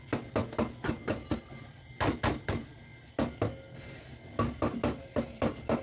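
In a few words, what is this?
rubber mallet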